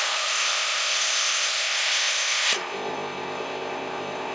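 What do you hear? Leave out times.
Electric angle grinder grinding steel, a loud steady grinding hiss with the motor's whine.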